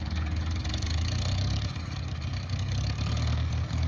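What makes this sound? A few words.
tractor engine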